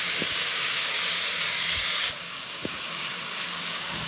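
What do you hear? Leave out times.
Steam locomotive venting steam in a loud, continuous hiss as it sets off.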